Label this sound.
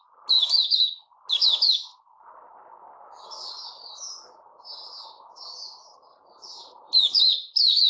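white-eye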